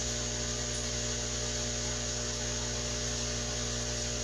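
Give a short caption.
Steady electrical hum made of several even, unchanging tones, with a handful of short faint clicks scattered through it.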